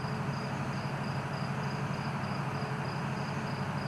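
Crickets chirping in an even pulsing rhythm, about three chirps a second, over a low steady hum.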